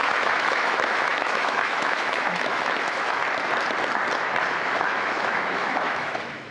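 An audience applauding, a dense, steady clapping that dies away near the end.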